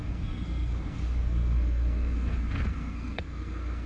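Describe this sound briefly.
Aircraft engine and rushing wind in a small jump plane's cabin with the door open.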